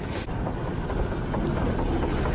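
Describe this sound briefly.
Dixiana #1, a geared Shay steam locomotive, approaching and working along the track, growing steadily louder.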